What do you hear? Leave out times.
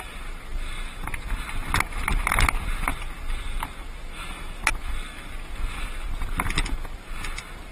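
Mountain bike rolling over rocky desert singletrack: tyres crunching on gravel under sharp clicks and knocks from the bike jolting over rocks.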